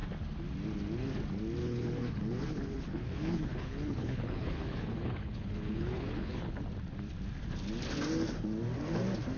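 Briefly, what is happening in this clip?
ATV engine running under load as it is ridden through snow, revving up and down again and again.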